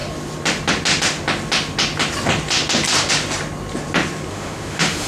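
Chalk writing on a blackboard: a quick, irregular run of sharp taps and short scrapes as the words are written, thinning out to a few taps after about three and a half seconds.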